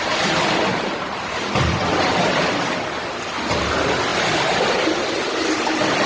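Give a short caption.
Splashing of a child swimming across a pool, the arm and leg strokes churning the water in uneven surges.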